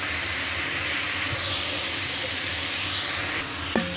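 Potato, onion and tomato bhujia sizzling steadily as it fries in an aluminium kadhai. Near the end the sizzle drops away and a single sharp metallic clink rings briefly.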